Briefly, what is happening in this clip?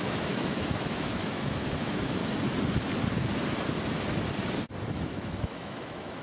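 Heavy storm surf breaking and churning on the shore, with gusts of wind buffeting the microphone.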